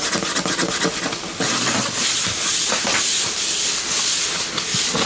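Fingers scratching and rubbing across the outside of a cardboard box: a few short scratches, then a run of brushing strokes about twice a second.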